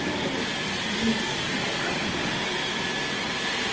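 Cordless stick vacuum cleaner running steadily as it is pushed over a fabric sofa: a loud, even rush of air with a thin high whine.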